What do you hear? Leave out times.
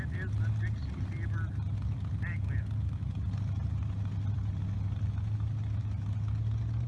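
Nostalgia gasser drag cars' engines revving and running hard down the strip, the engine pitch sweeping up and down.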